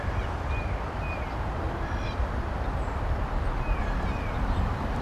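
Outdoor ambience: a steady low rumble with small birds chirping briefly now and then.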